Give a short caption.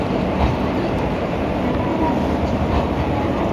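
Rajdhani Express passenger coaches rolling past along the station track: a steady rumble of wheels on rail, with a few sharper clacks as wheels cross rail joints.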